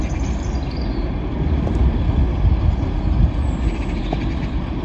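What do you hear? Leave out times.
Distant diesel locomotive rumble from a Class 37 and Class 50 pair, the deep steady sound of their English Electric engines heard from afar as the train approaches.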